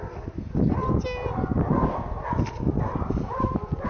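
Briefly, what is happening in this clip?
Small dogs whining and yipping while they are petted and play together.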